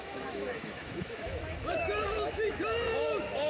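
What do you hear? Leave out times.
Rugby players' distant, indistinct shouts and calls across the pitch.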